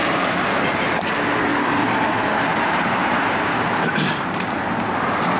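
Steady rush of road traffic, swelling slightly in the middle, with a couple of brief clicks from handling.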